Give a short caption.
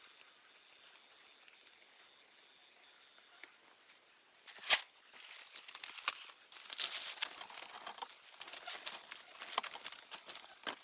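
Dry palm-leaf thatch crackling and rustling as it is handled and pressed into place, with scattered sharp snaps.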